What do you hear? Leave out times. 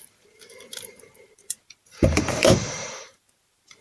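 Plastic LEGO bricks and a soft gelatin mold being handled.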